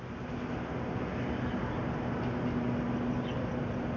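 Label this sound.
vehicle engine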